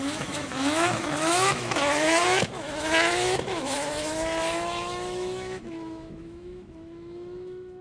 Drift race car, Donut
Close proximity, from idling pack, performance car starts, immediately executes a 1080-degree donut, and travels to distant first corner. Revs and squeals.
Stereo XY coincident pair, 44k1Hz@16-bit
Recorded at Hampton Downs Motorsport Park & Events Centre, Dec 3, 2022.
Event: Mad Mike's Summer Bash.